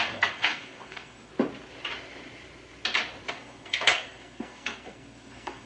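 Irregular sharp clicks and clacks of hard objects, about fifteen in all, with a duller knock about one and a half seconds in and the loudest click just past the middle.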